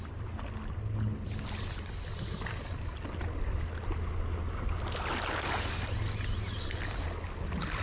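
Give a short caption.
Small waves washing against the shore, with a steady low wind rumble on the microphone.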